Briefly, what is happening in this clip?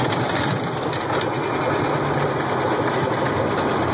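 A truck driving, heard from inside the cab: steady engine and road noise with a continuous mechanical rattle, the unexplained noise the owner is trying to track down.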